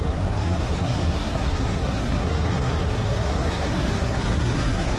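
Rushing water of a river rapids raft ride: a steady noise with a heavy low rumble of wind buffeting the microphone.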